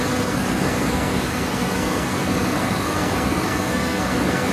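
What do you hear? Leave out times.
Horizontal hydraulic baler running, a steady machine hum with several steady tones from its power unit.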